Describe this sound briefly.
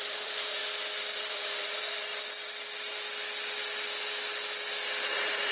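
Belt grinder running with a steady whine while a large Bowie knife's edge is sharpened on a 500 grit slack belt, the steel hissing against the belt.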